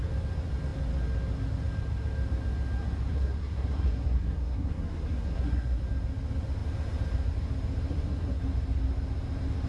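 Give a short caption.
Amtrak GE P42DC Genesis diesel-electric locomotive running while standing at the platform.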